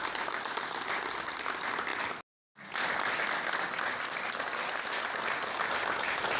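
Audience applauding steadily, with many hands clapping at once. The applause breaks off into silence for about half a second roughly two seconds in, then resumes at the same level.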